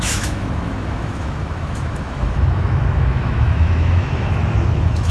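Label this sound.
street noise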